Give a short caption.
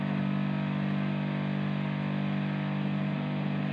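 Electric motor salvaged from a water pump, driving a homemade banana-stem chopper, runs with a steady hum. Several times it gives a loud rasping burst as banana-stem sheaths are fed in and shredded.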